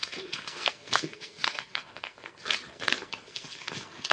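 A thin plastic bag crinkling as it is handled: a run of short, irregular crackles.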